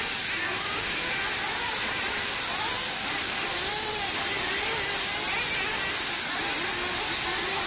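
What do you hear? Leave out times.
Radio-controlled cars running on an indoor off-road track, their motors whining up and down in pitch with the throttle, over a steady hiss.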